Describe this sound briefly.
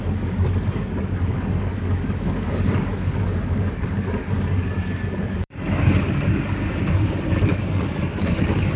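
Steady road and engine noise heard from inside a moving car's cabin in traffic, mostly a low rumble.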